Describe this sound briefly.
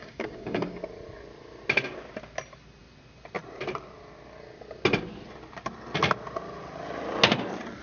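Skateboard wheels rolling over concrete, with many sharp clacks from the tail popping and the board landing. In between, the board scrapes along the edge of a ledge.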